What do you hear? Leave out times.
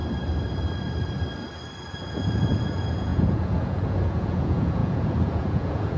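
A Rhein-Ruhr-Express Siemens Desiro HC double-deck electric multiple unit rolling past along the platform.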